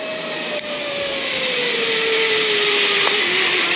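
Zipline trolley pulleys running along the steel cable as a rider goes down the line: a steady whine that slowly falls in pitch under a hiss that grows louder. There is a sharp click about a second in.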